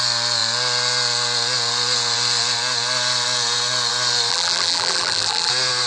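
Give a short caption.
Ching Yee CY50M-AJT52 mini tiller's 52cc two-stroke engine running under load as its rotary tines dig through soil and stubble. The engine note wavers as the tines bite.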